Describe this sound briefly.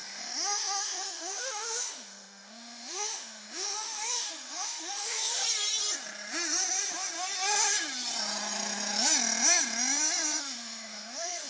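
Thunder Tiger EB4 S3 1/8-scale nitro RC buggy's small glow engine revving up and down as it is driven, its pitch rising and falling repeatedly and dropping back to idle between bursts.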